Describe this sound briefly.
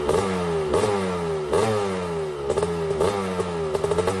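Dirt bike engines revving, the pitch climbing and dropping over and over as the throttle is opened and shut.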